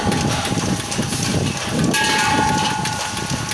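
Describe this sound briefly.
Telescopic chain conveyor running with a steady rattle as steel LPG cylinders ride along it.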